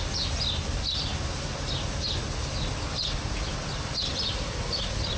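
Insects chirping in short, high, repeated calls, a few a second at uneven spacing, over a steady low rumble.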